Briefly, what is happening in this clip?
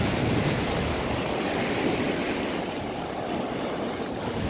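Waves breaking on a sandy beach.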